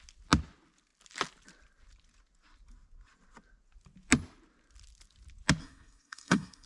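A heavy blade chopping into the dry, dead wood of a tree trunk: five sharp strikes at uneven intervals.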